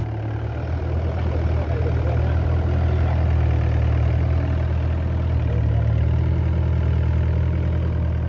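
Diesel engine of a Hyundai 60-9 mini excavator idling steadily, heard close up at the open engine bay.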